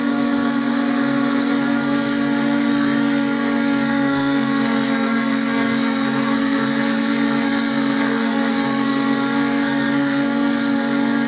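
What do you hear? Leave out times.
A multirotor drone's motors and propellers buzzing steadily, a pitched whine with a hiss over it, heard from the camera on board the drone.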